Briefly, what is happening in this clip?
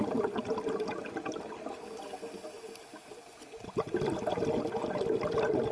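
Scuba regulator breathing, heard underwater.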